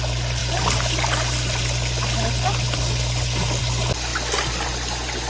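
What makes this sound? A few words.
pool water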